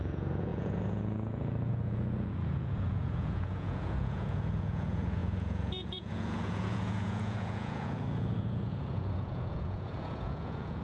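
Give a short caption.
Heavy diesel trucks driving past one after another.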